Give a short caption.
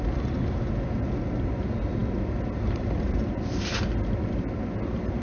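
Low, steady rumble of a car's engine and tyres heard from inside the cabin while it creeps along slowly in traffic.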